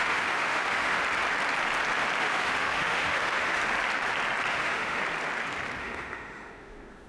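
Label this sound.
audience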